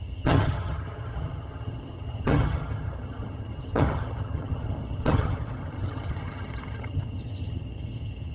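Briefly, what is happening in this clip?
Aerial fireworks shells bursting.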